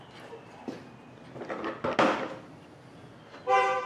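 Gloved hands working a tight electrical connector off a car horn: soft handling rattles and plastic clicks, the sharpest click about two seconds in, and a short pitched sound near the end.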